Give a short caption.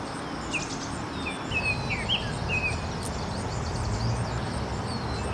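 Forest ambience: small birds chirping in short, scattered calls over a steady background hiss.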